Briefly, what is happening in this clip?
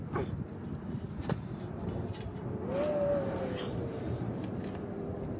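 Small hand crimpers being worked on a battery cable lug: a few scattered sharp clicks and metal taps over a steady low rumble.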